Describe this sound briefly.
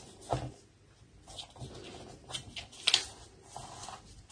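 A square sheet of white paper, cut from an A4 sheet, being folded and creased by hand: soft rustling and sliding.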